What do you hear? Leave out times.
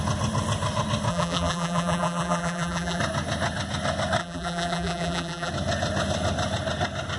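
Indian Railways express train accelerating past.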